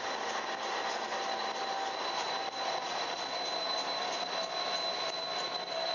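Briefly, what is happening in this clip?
Diesel-electric locomotives of a freight train (NR, AN and G classes) passing close, engines running, wheels rolling on the rails, with a steady high-pitched whine over the rumble.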